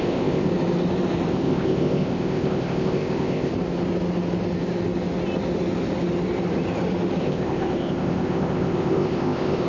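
Watercraft engine running steadily, a constant drone with two even tones, over the rush of water spray.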